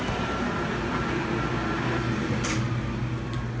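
Room fan running with a steady low hum, a faint high tone fading out in the first second or so. A single sharp click about two and a half seconds in.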